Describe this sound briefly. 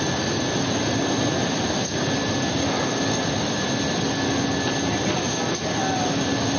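Holztek HT-6SD-2H six-sided CNC drilling machine with two drill heads running as it works a plywood panel: a loud, steady rushing noise with a low hum that comes and goes.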